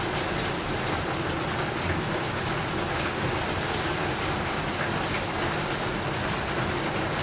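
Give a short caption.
Heavy rain falling steadily, an even hiss without a break.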